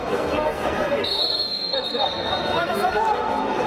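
Spectators and officials chattering in a sports hall, with one blast of a referee's whistle about a second in, lasting just under a second.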